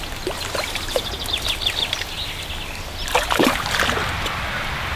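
A hooked carp splashing at the surface close to the bank, with one loud splash about three and a half seconds in. A bird twitters a quick run of high notes in the background.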